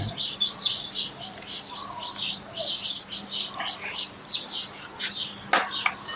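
Small birds chirping with many quick high calls, and two sharp clicks near the end.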